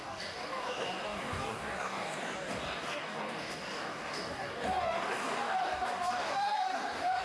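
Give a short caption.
Basketball game in a gymnasium: the ball bouncing on the court, players' shoes on the floor, and a crowd of student spectators shouting throughout, echoing in the hall.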